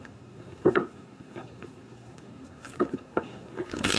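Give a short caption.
Tarot deck being shuffled by hand: a few sharp card taps and slaps.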